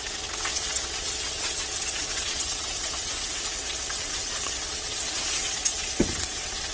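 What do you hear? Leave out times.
Long beans sizzling as they sauté in a nonstick skillet, stirred with a spatula.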